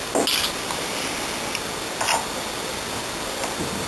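Small metallic clicks and taps of lock picks working inside a TESA T60 euro-profile brass lock cylinder: a sharp cluster about half a second in, a softer one about two seconds in and a faint tick near the end, over a steady low hiss.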